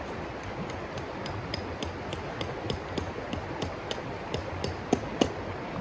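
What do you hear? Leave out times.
Shallow river running steadily.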